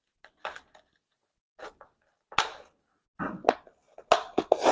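Irregular crackles and rustles of a houseplant being worked out of its pot, with the pot and potting mix being handled. The sounds are sparse at first and get busier in the last couple of seconds.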